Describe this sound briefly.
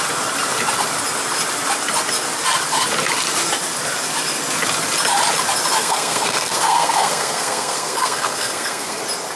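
Tri-ang model railway rolling stock being handled and coupled on the track.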